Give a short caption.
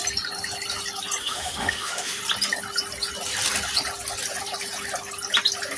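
Water trickling steadily in a small decorative rock fountain, over a steady low hum, with a few brief chirps from European goldfinches.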